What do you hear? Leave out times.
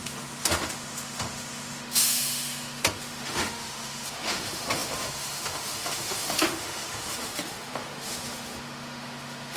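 Heil DuraPack 5000 rear-loader garbage truck at work.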